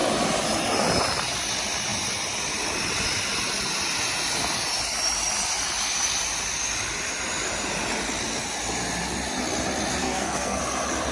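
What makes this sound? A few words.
turboprop aircraft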